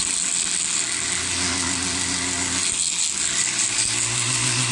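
Flex shaft rotary tool spinning a small polishing wheel against the edge of a gold ring, buffing off leftover super glue around a lapis inlay. A steady whir with a low motor hum that changes pitch a few times.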